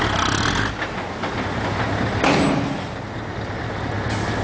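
Scania 143's V8 diesel running steadily while its tipper body is raised and sugar beets slide out of it onto the heap, with one sharp knock about two seconds in.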